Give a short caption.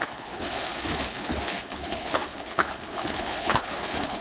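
A stadium crowd of football supporters makes a dense, continuous noise, cut through by many sharp irregular pops and crackles from firecrackers going off in the stand.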